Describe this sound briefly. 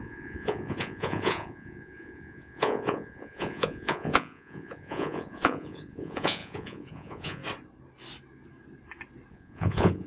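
Screwdriver working the screws out of a front-loading washing machine's cabinet. Scattered clicks, scrapes and knocks of metal and plastic come through as the panel parts are handled.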